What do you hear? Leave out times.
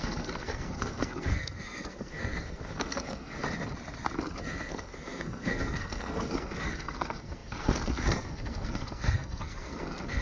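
Mountain bike riding fast down a dirt forest singletrack: steady rolling noise of knobby tyres on dirt, with irregular knocks and rattles from the bike as it hits bumps and roots.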